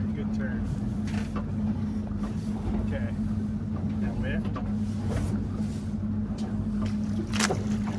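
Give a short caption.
A boat engine idles with a steady low hum.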